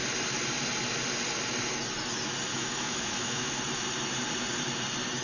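Steady hiss of a hot air rework station blowing over an SSD circuit board while a small capacitor is heated and lifted off.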